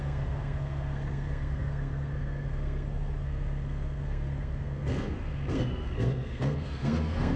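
Semi-truck diesel engine idling with a steady low drone. About five seconds in the drone gives way to uneven, louder sounds that start and stop.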